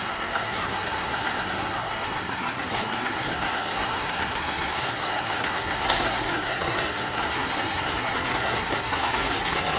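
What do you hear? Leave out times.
A semi-truck tractor's diesel engine running steadily at low revs while the rig creeps forward under its billboard load.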